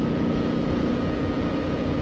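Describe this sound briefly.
Triumph Street Scrambler's 900 cc parallel-twin engine running loud through a Vance & Hines exhaust at road speed, heard from the rider's seat. The engine note drifts slowly up and down.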